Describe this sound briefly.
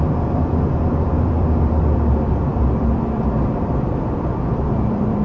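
Steady cabin noise of a Canadair CRJ200 regional jet in flight: rushing air with the hum of its rear-mounted turbofan engines.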